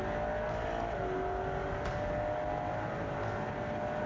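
Sports car's combustion engine running hard under throttle, with a steady engine note that rises and dips slightly, driven with the traction control switched off.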